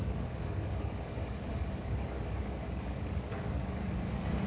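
Steady low rumble of background traffic.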